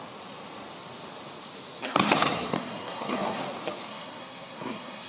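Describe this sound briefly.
Aerial firework shells bursting overhead.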